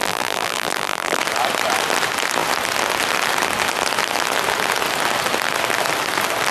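Steady rain falling: an even hiss made of many small drops.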